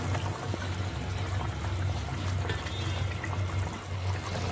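Beef broth bubbling at a boil in an open steel pot, with a low steady hum beneath. Near the end, broth trickles back off a spatula that lifts out a piece of meat to check that it is tender.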